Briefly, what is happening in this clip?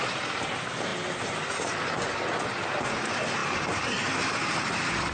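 DAF refuse truck's diesel engine running as it drives.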